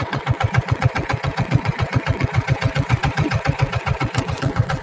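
Small boat's engine idling, a steady chug of about eight beats a second.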